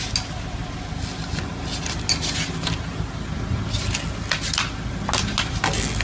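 Plastic spoon stirring and scraping sticky slime in a plastic plate, with scattered wet clicks and snaps that come more often in the second half.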